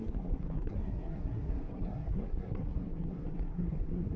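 Suzuki motorcycle engine running at steady revs on the move, under a dense rush of road and wind noise.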